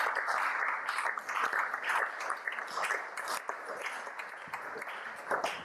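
Audience applauding: a roomful of people clapping, thinning out gradually and dying away near the end.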